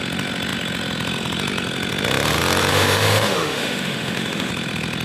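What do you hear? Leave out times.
Two-stroke chainsaw cutting into the base of a dead chestnut tree.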